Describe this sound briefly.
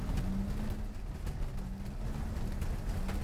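Turbocharged Volkswagen Baja Bug's engine, heard from inside the car, revving up and dropping back again and again as it is driven hard over rough ground.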